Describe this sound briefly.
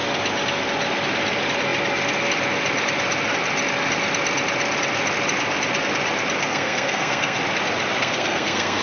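Tractor-powered rice mill running steadily while milling paddy, a loud, dense, even mechanical din.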